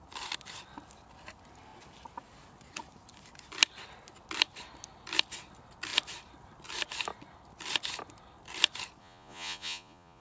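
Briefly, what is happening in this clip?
Small Opinel folding knife slicing through a raw onion on a wooden board.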